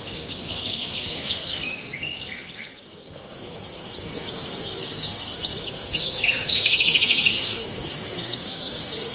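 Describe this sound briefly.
Looped nature-ambience recording of birds chirping over a steady high hiss.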